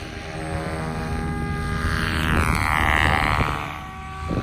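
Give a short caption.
SAB Goblin 700 electric RC helicopter flying 3D aerobatics: the rotor blades' whoosh and the brushless motor's whine swell and bend up and down in pitch as it swoops and flips, loudest in three passes.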